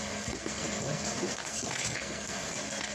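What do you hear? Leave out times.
Hands handling a plastic cordless drill body and setting it down on a tiled floor: scattered light clicks and knocks, over a faint steady hum.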